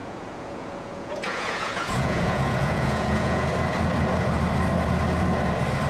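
The supercharged 6.2 L LT4 V8 of a Chevrolet Camaro ZL1, fitted with a 2650 supercharger and running through the factory exhaust, is cranked and fires up about one and a half seconds in, then settles into a steady idle with a high whine over it. Before it starts there is a steady hiss.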